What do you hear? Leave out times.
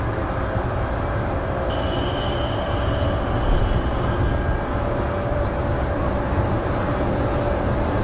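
Wind blowing steadily with a deep rumble.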